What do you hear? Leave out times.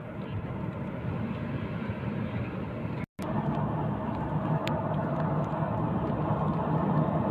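Steady road and engine noise heard from inside a vehicle moving at highway speed: a low hum with tyre hiss.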